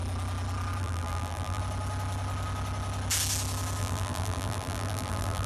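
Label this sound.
diesel locomotive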